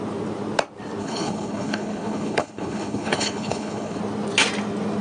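Cleaver chopping through goat head on a wooden log block: two sharp chops about two seconds apart, then a softer knock near the end.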